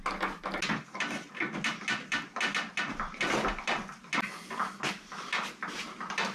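Hand screwdriver turning screws in the aluminium wall profile of a shower enclosure: a run of small, irregular clicks and scrapes that stops shortly before the end.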